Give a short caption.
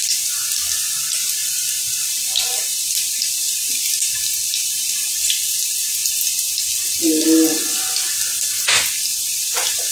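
Garlic cloves frying in hot mustard oil.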